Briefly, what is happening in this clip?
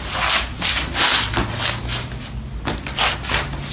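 Footsteps scuffing and shuffling on a hardwood floor.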